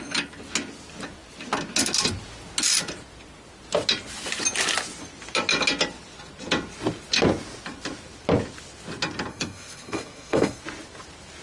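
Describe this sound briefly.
Socket ratchet clicking in quick runs, with metal clinks in between, as the two rear brake caliper bolts are driven in.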